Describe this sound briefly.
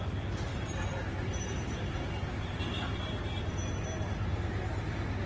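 Steady low background rumble like traffic noise.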